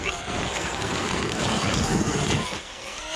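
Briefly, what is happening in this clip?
Traxxas XRT 8S electric RC truck driven hard over gravel: its brushless motor whines up and down in pitch with the throttle over a steady rush of tyres on gravel. Several sharp thumps.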